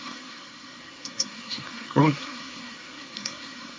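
A few faint, separate clicks of a computer mouse as the terminal output is scrolled and pointed at. A brief hum-like voice sound about two seconds in is louder than the clicks.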